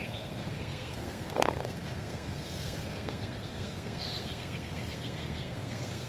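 Open-air background noise with small birds chirping now and then, and a single sharp knock about one and a half seconds in.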